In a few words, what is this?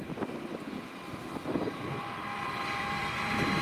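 train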